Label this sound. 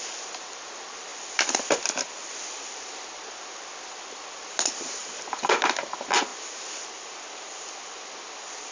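erasers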